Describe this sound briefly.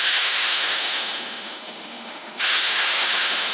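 Curry leaves, mustard seeds and dry red chillies spluttering and sizzling in hot oil, the tempering for a sambar.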